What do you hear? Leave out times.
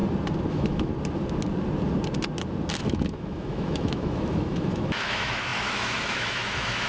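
Walk-behind gas snowblower engine running steadily while clearing a snow-packed driveway, heard across several cuts. For the last part it gives way to a rough rumbling rush of wind and traffic noise.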